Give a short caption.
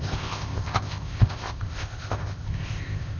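Small clicks and taps of items being handled on a table.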